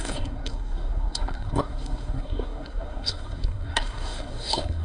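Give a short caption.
A person eating saucy rice noodles close to the microphone: slurping strands in and chewing, with many short wet smacks and clicks of the mouth.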